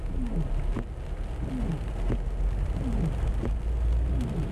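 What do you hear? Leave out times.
Heavy rain pelting a car's roof and windshield, heard from inside the cabin over a low rumble.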